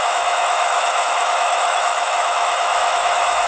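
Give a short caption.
Class 66 diesel engine thrash played by a Hornby HM7000 TXS sound decoder through its small sugar-cube speaker.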